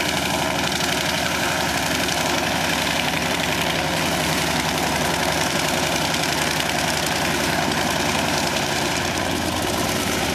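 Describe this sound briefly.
Radial engine of a vintage biplane fighter running at idle as it taxis, a steady low pulsing.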